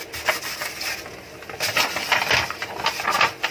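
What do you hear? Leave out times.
Wrapping paper rustling and crackling as it is folded and pressed down around a small box, in uneven bursts with sharp crinkles now and then.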